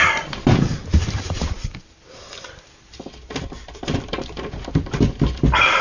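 A man panting and straining as he wrenches a broadhead crossbow bolt out of an OSB board target, with clicks and knocks as the bolt is worked back and forth in the wood. The broadhead is stuck fast and does not come free easily.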